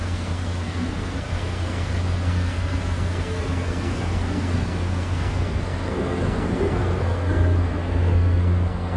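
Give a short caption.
A steady low engine hum over a general outdoor rumble.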